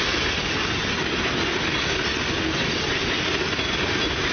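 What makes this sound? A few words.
freight train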